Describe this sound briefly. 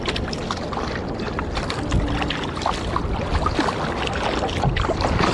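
Surfski paddle blades splashing into the sea stroke after stroke, with water rushing along the hull and wind buffeting the microphone.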